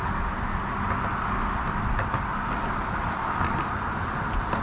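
Steady road traffic noise: an even rushing hiss with a low rumble underneath and a few faint ticks.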